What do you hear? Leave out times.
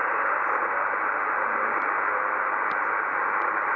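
Steady hiss of an empty CB channel heard on a Yaesu transceiver in lower-sideband mode, the receiver's noise rising after a transmission drops out.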